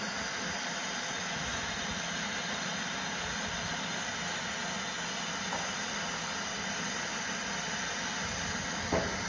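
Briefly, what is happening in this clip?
LMS Black Five 4-6-0 steam locomotive 45305 gives one short whistle blast.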